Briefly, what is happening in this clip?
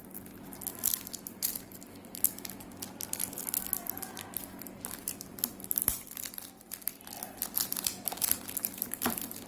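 Clear cellophane shrink wrap on a perfume box crinkling and crackling in irregular bursts as fingers pick at it and peel it off.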